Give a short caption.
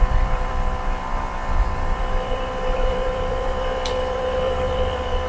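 Scattered sharp clicks of fingers and nails prying at a small plastic eyeshadow compact that won't open, over a steady electrical hum.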